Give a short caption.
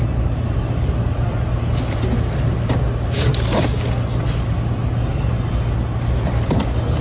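A packaged burger press set being handled and knocked against a metal store shelf: a few light knocks and rustles.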